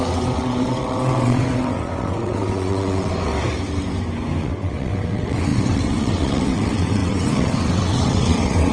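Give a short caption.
A pack of old street cars racing on a dirt oval, several engines running hard at once, their pitches rising and falling as the cars accelerate and back off.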